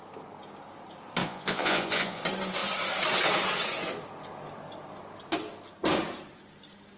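Metal baking tray set onto a wire oven rack with a few clinks, then slid in along the rack with a scraping rattle. Just after five and a half seconds in, the oven door is swung shut with a sharp thud.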